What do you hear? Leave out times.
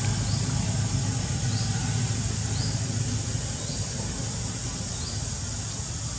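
Outdoor ambience: a steady high-pitched insect drone.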